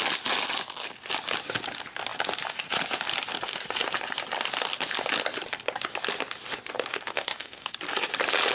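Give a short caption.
Paper packaging of a Wasa Husman crispbread pack crinkling and rustling as it is opened by hand and a slice of crispbread is pulled out. The crinkling is loud and continuous.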